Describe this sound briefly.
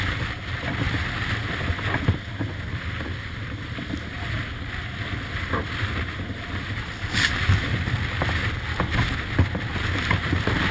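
Wind and rushing water around a Beneteau 40.7 yacht beating into rough seas, with spray breaking over the cockpit.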